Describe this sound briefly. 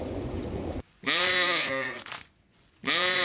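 A run of different animal calls.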